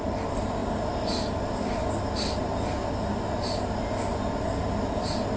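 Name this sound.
cricket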